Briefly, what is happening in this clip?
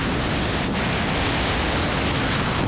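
Freefall wind blasting over a helmet-mounted action camera's microphone, a loud rushing roar.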